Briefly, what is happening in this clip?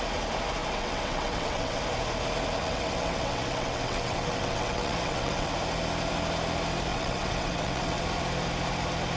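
Kawasaki Versys 650 parallel-twin engine pulling steadily at cruising speed, its pitch slowly rising as it gains revs, over a steady rush of wind and road noise.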